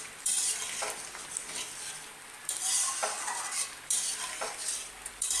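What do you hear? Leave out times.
Metal spatula stirring and scraping thick palak paneer gravy around a metal kadai on a gas stove, in repeated uneven strokes.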